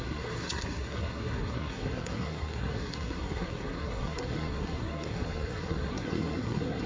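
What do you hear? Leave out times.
Steady low rumble of wind buffeting the microphone.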